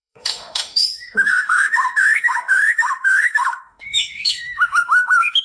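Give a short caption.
White-rumped shama (murai batu) singing.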